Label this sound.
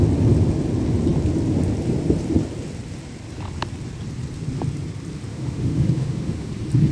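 thunder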